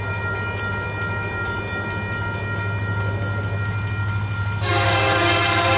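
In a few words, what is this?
train horn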